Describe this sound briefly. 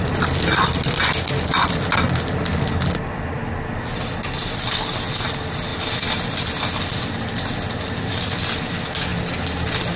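Food frying in hot oil in a pan.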